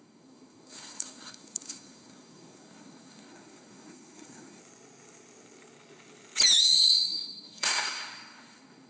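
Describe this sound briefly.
A small rocket firing from a homemade handheld launcher.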